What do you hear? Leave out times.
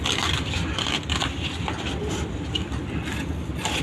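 A hand smearing thick gram-flour paste over a large taro leaf: faint, soft rubbing and scraping of paste and leaf.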